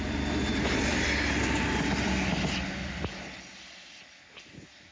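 Class 56 diesel locomotive with one box wagon passing close: a loud, low sixteen-cylinder diesel engine rumble and wheel-on-rail noise for about three seconds. A single sharp wheel click follows, then the sound fades quickly as the train draws away.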